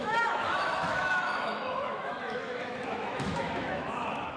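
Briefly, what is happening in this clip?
A basketball bouncing on a hardwood court amid crowd and player voices shouting and chattering, echoing through a large gym.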